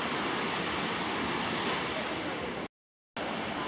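Surf breaking and washing up on a sandy beach: a steady rush of waves. The sound cuts out completely for about half a second near the end, then comes back.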